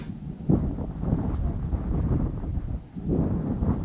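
Wind buffeting the microphone, with one short, sharp, high-pitched sound right at the start.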